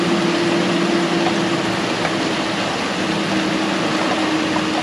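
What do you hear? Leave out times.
Heavy rain of a summer storm falling steadily.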